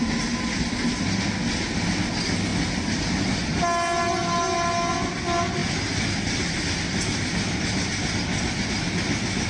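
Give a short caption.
Freight train of covered wagons hauled by twin electric locomotives rolling past and onto a steel truss bridge: a steady, loud rumble and clatter of wagon wheels on the rails.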